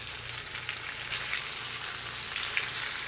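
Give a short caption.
Flour-breaded oysters frying in about an inch of hot canola oil in a pan.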